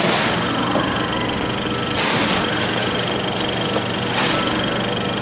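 Silver Mylar pillows being batted about and rustling: four short swishing crinkles, about two seconds apart, over a steady hiss.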